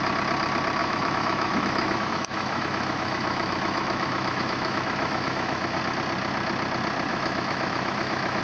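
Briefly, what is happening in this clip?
2008 Massey Ferguson 5480 tractor's 4.9-litre four-cylinder diesel running steadily.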